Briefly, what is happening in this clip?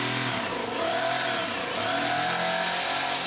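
Makita corded jigsaw running and cutting through plywood: a steady motor whine over the noise of the reciprocating blade chewing through the sheet.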